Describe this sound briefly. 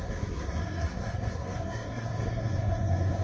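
Freight train passing close by: the cars rumble steadily with a rhythmic clickety-clack of wheels over the rail joints.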